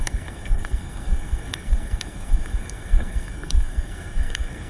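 Wind gusting on the microphone in uneven low rumbles while a spinning reel is slowly cranked, with a few sharp, scattered clicks.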